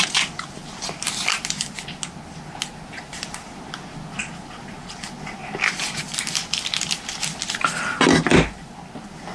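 Small cardstock pieces being handled and pressed down on a craft mat: light paper rustles and little taps, with one sharp, louder tap near the end.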